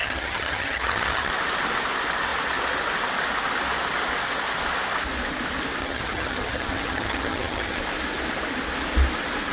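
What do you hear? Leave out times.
Steady rushing of a rocky stream.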